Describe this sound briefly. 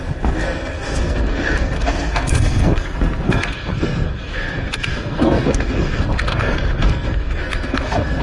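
Cross-country mountain bike ridden fast over rocky dirt singletrack: constant wind buffeting on the bike-mounted microphone, with tyres on dirt and frequent sharp clicks and rattles from the bike striking rocks.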